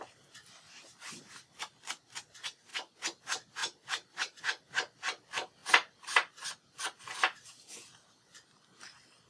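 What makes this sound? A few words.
ink blending tool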